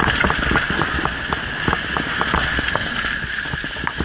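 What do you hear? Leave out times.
Mountain bike jolting over a rough, wet dirt track: irregular rattles and knocks from the bike, over wind noise on the microphone.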